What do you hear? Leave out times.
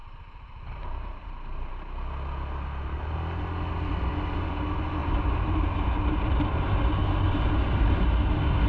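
Motorcycle engine and riding noise heard from on the bike.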